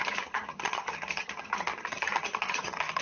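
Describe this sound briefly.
Fast, continuous typing on a stock NiZ Micro 82 keyboard with electro-capacitive switches: a dense, even run of light key presses.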